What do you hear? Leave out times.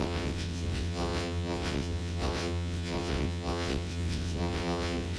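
Rain on a car windscreen and the sweep of the windshield wipers, heard from inside the car, with a steady low rumble of the car underneath.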